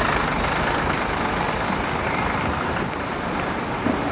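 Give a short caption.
Steady city street traffic noise.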